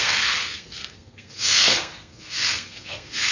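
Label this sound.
broom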